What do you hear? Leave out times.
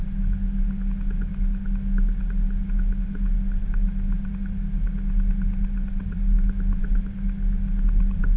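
Steady low rumble and hum inside an Airbus A320 cockpit, its engines running at low power with no spool-up.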